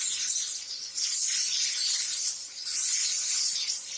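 Yogurt and onion-spice masala sizzling in hot oil in an aluminium kadai, the hiss swelling in two waves as a silicone spatula stirs it, then fading near the end.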